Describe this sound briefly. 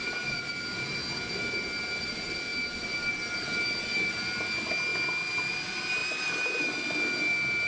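Hand-held electric paddle mixer with a basket stirrer, mixing self-levelling compound in a bucket.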